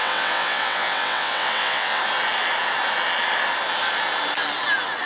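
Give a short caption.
Handheld heat gun blowing steadily.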